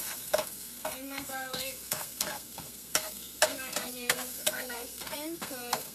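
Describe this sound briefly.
Corn and cherry tomatoes frying in olive oil in a skillet, sizzling while a utensil stirs them, scraping and clicking against the pan.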